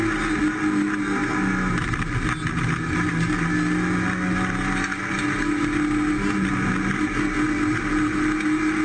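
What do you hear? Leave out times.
Rally car's engine heard from inside the cabin on a flat-out stage run, its pitch climbing through each gear and dropping sharply on lifts and downshifts several times.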